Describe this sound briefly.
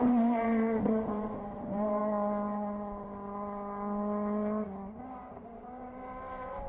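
Rally car engine at full throttle, revving up in rising runs through the gears and dropping between them.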